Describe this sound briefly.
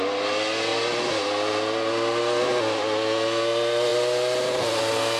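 Wolf Thunder GB08 hillclimb prototype accelerating hard uphill. Its engine climbs in pitch through the gears.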